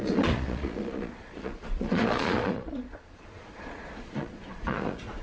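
Knocks, scrapes and creaks of wooden bedroom furniture being handled, with a louder scrape or creak a little over one and a half seconds in and sharp knocks near the end.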